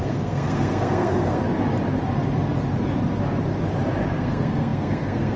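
Food-court ambience: a steady low hum under a background murmur of voices, with a few faint clinks of tableware.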